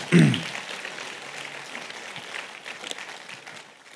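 Congregation applauding, the clapping dying away over the few seconds, with a brief voice sound just after the start.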